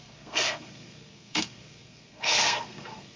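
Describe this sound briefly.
Computer mouse clicks, sharp and irregular, a few much louder than the rest, with short soft hissing sounds between them.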